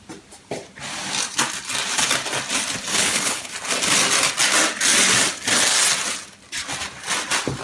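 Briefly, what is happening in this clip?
Thin paper wrapping being torn and crumpled off a cardboard box, with a long stretch of rustling and tearing.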